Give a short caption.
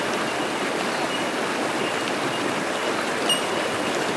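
Fast-flowing creek rushing over rocks in a steady wash of water noise. Above it, bell miners (bellbirds) keep up a constant faint high tinkling.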